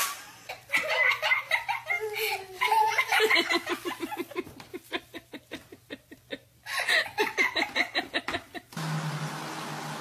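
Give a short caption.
Cats meowing and yowling in short, repeated pitched calls, over a steady low hum in parts.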